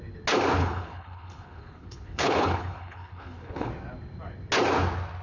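Three shots from a Smith & Wesson Bodyguard .380 compact pistol, about two seconds apart: the first about half a second in, the last near the end. Each shot rings out in the hard-walled indoor range.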